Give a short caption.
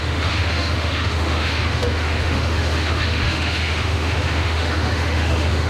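A large flock of gulls calling over one another, a dense squealing chatter, over the steady low drone of the fishing boat's engine.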